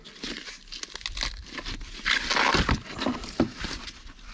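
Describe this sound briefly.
Fresh green husks being torn and stripped off ears of milk-stage sweet corn by hand: a series of crinkling, tearing rips.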